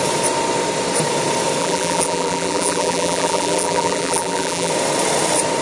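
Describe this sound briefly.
Drilling machine's spindle running with a twist drill peck-drilling a metal plate: a steady whine over cutting noise.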